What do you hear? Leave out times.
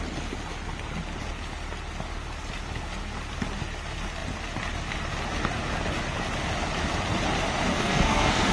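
Landslide.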